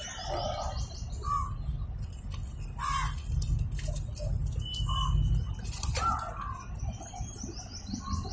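Birds chirping and calling: quick runs of high notes come twice, with short, lower calls every second or two, over a low, steady rumble.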